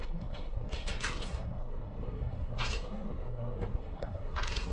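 Lifeboat's fresh-water locker hatch cover being unfastened and opened by hand: a few light clicks, then three short scraping rattles about a second, three seconds and four and a half seconds in. A steady low machinery hum runs underneath.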